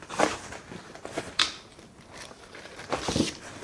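Plastic bag crinkling and rustling in a few short bursts, with light scrapes, as a bagged plastic comic slab is handled and lifted out of a cardboard box.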